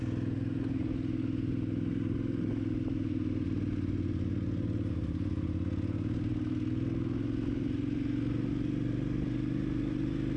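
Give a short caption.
KTM 990 Adventure S's V-twin engine running under way.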